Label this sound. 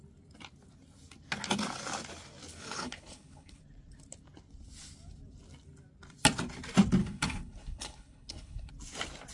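scraping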